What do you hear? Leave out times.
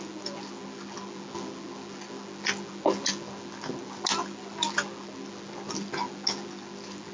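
Eating sounds: about ten sharp, irregular crunches and clicks as crispy fried fish kabiraji, a fish cutlet in a lacy egg-batter coating, is broken up and eaten. A faint steady hum runs beneath them.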